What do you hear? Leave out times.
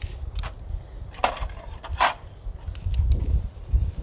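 Scattered sharp clicks and knocks.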